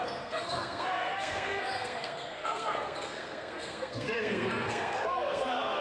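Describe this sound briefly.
Basketball game sound in a large gym: a ball bouncing on the hardwood court amid indistinct voices of players and spectators, with the room's echo.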